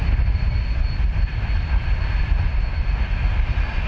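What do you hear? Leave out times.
Freight train wagons rolling past, a heavy steady rumble with a thin steady high whine running over it.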